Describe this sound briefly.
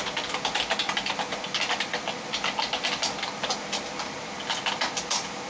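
Computer keyboard typing: quick irregular runs of keystrokes.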